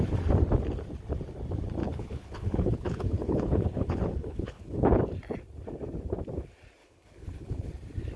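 Wind buffeting the microphone in uneven gusts, a low rumbling noise that swells and fades, dropping to a brief lull near the end.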